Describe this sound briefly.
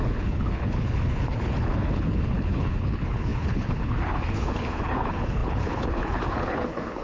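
Wind buffeting the action camera's microphone as an electric mountain bike rides a dirt forest trail, with tyre noise and short knocks and rattles from the bike over bumps.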